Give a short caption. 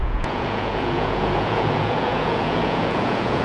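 Road traffic on a busy city street: cars and a double-decker bus passing, with steady engine rumble and tyre noise.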